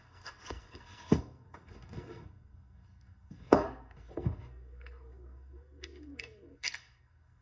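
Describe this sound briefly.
Unboxing and handling of a spinning reel and its packaging: a foam insert pulled from a cardboard box and the reel's handle lifted out and fitted to the reel, with rustling and several sharp knocks.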